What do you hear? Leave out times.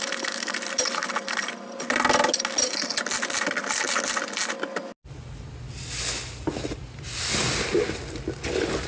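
Slime being squeezed and kneaded by hand, giving a fast, irregular run of sticky crackles, pops and squelches as air pockets burst.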